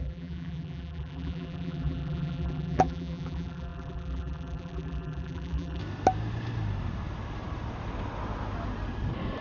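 Honda Gold Wing DCT's flat-six engine running slowly while the motorcycle is backed into place with its reverse function, a steady low hum that fades about seven seconds in. Two sharp clicks, about 3 and 6 seconds in.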